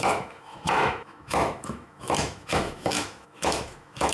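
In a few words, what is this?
knife chopping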